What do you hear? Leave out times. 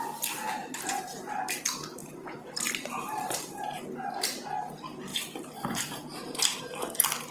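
Close-miked mukbang eating: two people chewing hotdog and sausage, with wet mouth sounds and lip smacks in many short, sharp clicks.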